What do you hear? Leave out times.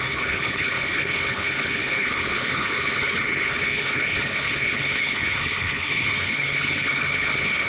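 Vintage snowmobile's two-stroke engine running steadily at cruising speed under a continuous rush of wind and road noise.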